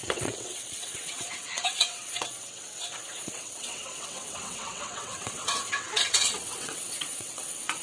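Spatula scraping and clinking against a pan as onions and tomatoes are stirred, in scattered strokes with a cluster of sharper clinks about five and a half seconds in.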